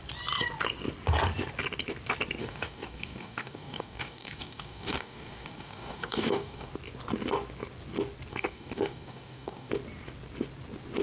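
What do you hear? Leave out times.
Close-miked chewing and mouth sounds of a person eating a quesadilla.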